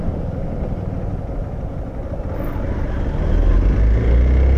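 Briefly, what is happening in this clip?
Hero Xpulse 200 motorcycle's single-cylinder engine running on the move.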